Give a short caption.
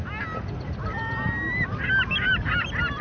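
A flock of birds calling, many short overlapping chirps and honks over a steady low rumble.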